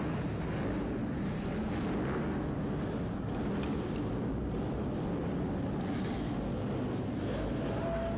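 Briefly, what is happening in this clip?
Several dirt bike engines revving and running, loud and continuous.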